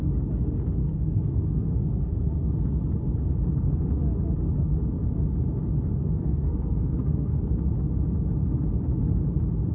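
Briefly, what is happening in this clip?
Steady low roar of an airliner's cabin in cruise flight, the engine and airflow noise heard from inside at a window seat, unchanging throughout.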